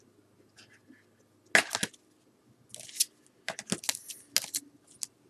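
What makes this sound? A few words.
trading cards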